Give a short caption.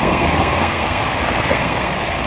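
Steady rush of small waves breaking and washing up a sandy beach, with a low rumble underneath.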